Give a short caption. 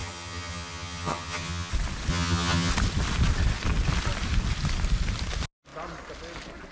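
Mountain bike riding noise: tyres rolling over a leaf-strewn dirt trail with the bike rattling over the ground and a low rumble of wind on the camera microphone.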